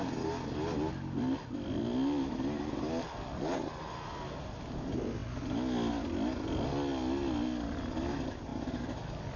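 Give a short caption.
Dirt bike engine ridden hard off-road, its pitch rising and falling constantly with throttle and gear changes, with a few short knocks among it.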